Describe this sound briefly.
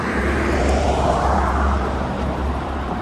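Road traffic: cars passing one at a time on the street alongside, each swelling and fading.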